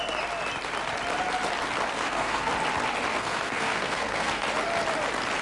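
Studio audience applauding steadily, with faint voices in the crowd now and then.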